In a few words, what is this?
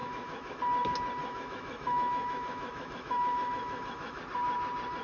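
car engine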